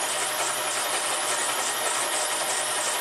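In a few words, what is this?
metal lathe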